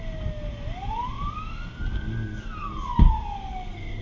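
Fire truck siren wailing from inside the cab over engine and road rumble: the tone slides slowly down, rises again, then slides down once more. A single low thump sounds a little after three seconds in.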